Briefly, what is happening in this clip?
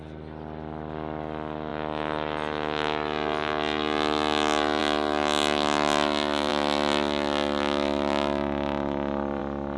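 Boeing Stearman Kaydet biplane's radial engine and propeller droning steadily on a low pass.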